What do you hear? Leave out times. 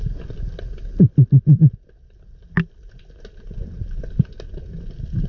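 Underwater sound from a freediver's camera: a steady low rumble of water moving against the housing, with scattered clicks and knocks.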